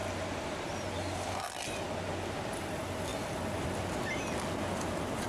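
Steady outdoor background hiss with a low, even hum. There is one short rasping swish about one and a half seconds in, and a faint bird chirp near the middle.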